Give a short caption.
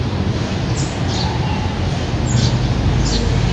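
Small birds chirping.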